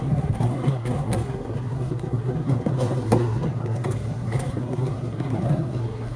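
Steady low rumble of street traffic, with a sharp knock about three seconds in.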